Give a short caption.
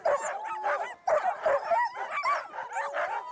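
A large team of tethered sled dogs barking, yipping and whining all at once, a dense chorus of many overlapping short calls with no let-up.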